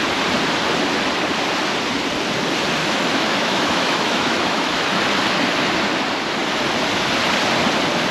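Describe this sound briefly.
Ocean surf washing onto a beach.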